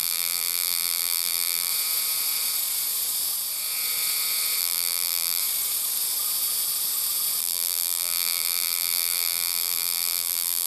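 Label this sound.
milling machine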